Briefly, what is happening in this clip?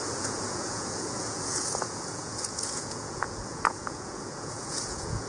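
Steady high-pitched insect chorus, with a few short, sharp clicks scattered through it.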